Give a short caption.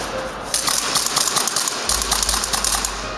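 Airsoft guns firing rapid full-auto bursts, a long run of sharp clacking shots broken by short pauses.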